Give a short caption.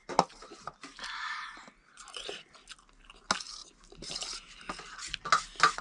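People chewing a meal of rice, lentils and pickle close to the microphone, with many short, irregular clicks.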